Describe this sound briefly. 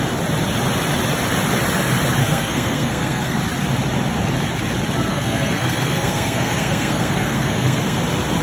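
Steady rushing outdoor background noise.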